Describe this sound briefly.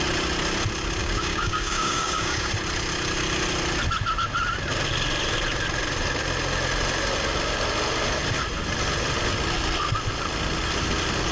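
Racing kart engine heard onboard, revving up along the straights and falling in pitch several times as the driver lifts off for corners.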